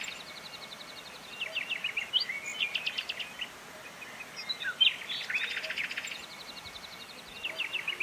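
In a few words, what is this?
bird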